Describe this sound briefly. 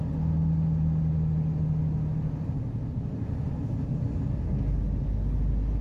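A vehicle's engine and tyres droning steadily, heard from inside the cab while driving. A low hum in the engine note swells and fades several times.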